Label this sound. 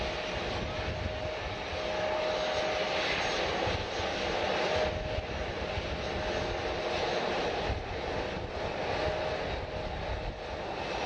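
airplane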